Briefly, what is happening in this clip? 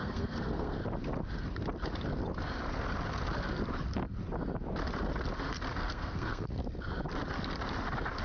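Wind buffeting the microphone while a mountain bike descends fast over rough trail, with tyre noise and many small knocks and rattles from the bike.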